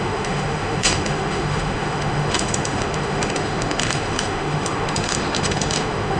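A small clear plastic zip-lock bag being handled and opened by hand: one sharp tap about half a second in, then scattered light crinkles and clicks of thin plastic. A faint steady background noise lies under it all.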